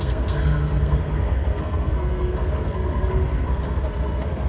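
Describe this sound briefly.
Semi truck's diesel engine running steadily at low speed, heard from inside the cab as a low drone.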